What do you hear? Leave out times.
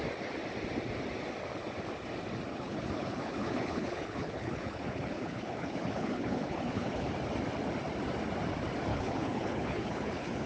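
Surf breaking and washing up a sandy beach in a steady, continuous rush, with wind buffeting the microphone.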